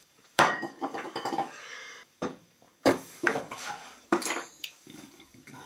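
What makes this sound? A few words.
dishes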